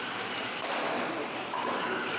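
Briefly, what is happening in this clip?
1/10 scale electric touring cars racing on carpet: motor whine rising and falling over the hiss of tyres.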